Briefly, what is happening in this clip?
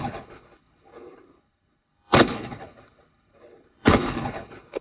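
Three shots from a Rock Island Armory VR80 12-gauge semi-automatic shotgun.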